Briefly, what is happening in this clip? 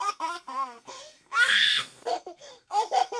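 A baby laughing in repeated bouts, some as quick runs of short laugh pulses and some as longer wavering, high-pitched held laughs, with babbling between them.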